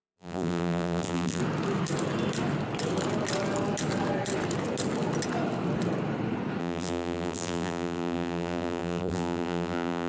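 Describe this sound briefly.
Silicone spatula stirring thick pancake batter in a stainless steel bowl, with a steady stirring noise and many small clicks and taps of the spatula against the metal bowl.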